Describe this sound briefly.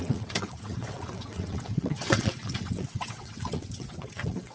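Water lapping and splashing against the hull of a small fishing boat at sea, with irregular slaps and low wind rumble on the microphone.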